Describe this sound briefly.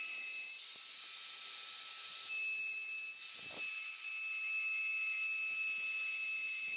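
Hand-held plunge router running at full speed, a steady high whine over a hiss, as its cutter routes a joint through a kitchen worktop guided by a worktop jig. The whine shifts slightly as the cutter takes load, with a few knocks along the way.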